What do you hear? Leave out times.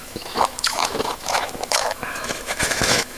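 Close-miked crunching of powdery chunk ice being bitten and chewed.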